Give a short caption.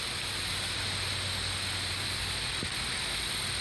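Steady outdoor background noise.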